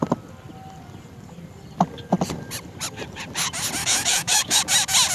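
Greater coucal nestlings begging: a fast run of short, squeaky rasping calls starting about three and a half seconds in and getting louder as the parent's bill reaches them. Before that, a few scattered clicks and rustles in the nest.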